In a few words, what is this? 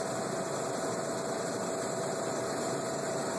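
machinery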